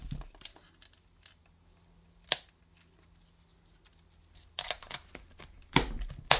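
Clicks and knocks of a small radio and its lead being handled and plugged in: scattered light clicks, one sharp click about two seconds in, and a cluster of clicks and knocks near the end.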